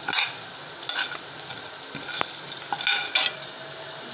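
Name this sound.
frying onions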